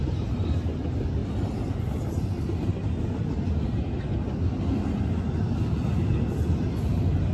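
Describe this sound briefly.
CP Rail double-stack container freight cars rolling past close by: a steady, low-weighted noise of steel wheels running on the rails.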